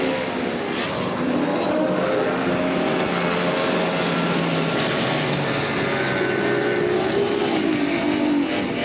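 Outboard engines of tunnel-hull racing powerboats running at full speed past the shore, a high, steady engine tone. The pitch drops as a boat goes by at the start, and it wavers and drops again as a second boat passes near the end.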